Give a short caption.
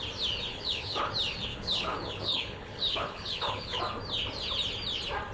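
Chicks peeping continuously, a rapid stream of short, high, falling peeps, with a mother hen clucking at intervals beneath them.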